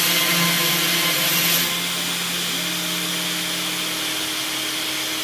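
CNC router's 400 W spindle running steadily with a thin bit drilling holes in MDF. It is louder for about the first two seconds as the bit cuts, and a steady stepper motor whine rises and falls away as the machine moves.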